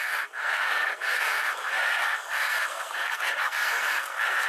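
Sur-Ron Light Bee electric dirt bike ridden slowly over rocky ground: drivetrain whine and tyre noise coming and going in short surges with the throttle, over a steady hiss.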